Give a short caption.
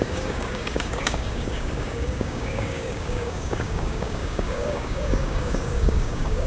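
A pigeon cooing.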